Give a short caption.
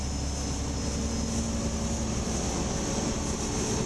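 Diesel engine and drivetrain of a 2009 Gillig Low Floor transit bus, heard from inside the cabin while the bus is under way: a steady low drone.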